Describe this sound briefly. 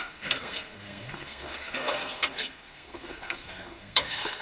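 Metal spatula scraping and stirring a ground chili-and-spice paste that sizzles in a wok, in irregular repeated strokes over the steady frying sizzle. The paste is being sautéed until fragrant.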